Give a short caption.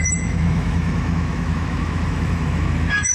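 Komatsu PC400 excavator with a vibratory sheet-pile hammer running with a steady low drone.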